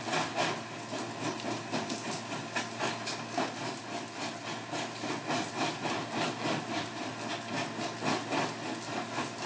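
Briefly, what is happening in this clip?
Red Rhino mini jaw crusher running steadily under its diesel engine while its jaws crack rock and masonry.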